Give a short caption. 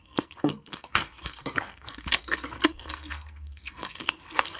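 Close-miked eating sounds: wet chewing and smacking of spicy braised chicken and glass noodles, with many quick clicks.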